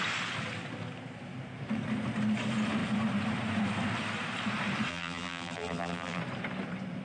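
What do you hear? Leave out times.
Kobelco SK200 hydraulic excavator's diesel engine running, swelling several times as the hydraulics work under load. Loose crushed stone scrapes and clatters in the bucket in several spells as it digs.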